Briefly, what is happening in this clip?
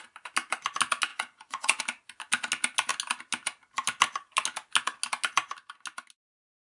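Fast typing on a 3D-printed Dactyl Cygnus split mechanical keyboard fitted with Zeal Clickiez switches.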